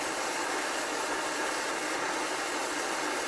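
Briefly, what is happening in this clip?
Butane canister blow torch burning with a steady hiss while heating the hub around a ceiling fan motor's shaft.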